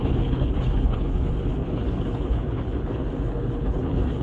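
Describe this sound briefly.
Automatic car wash at work, heard from inside the car's cabin: a steady, unbroken rush and rumble of the wash's water spray and machinery against the car body.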